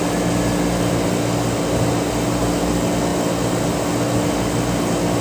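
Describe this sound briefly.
Outdoor unit of a 5-ton ductable air conditioner running steadily during R22 gas charging: an even compressor hum with a steady tone under the fan's air noise.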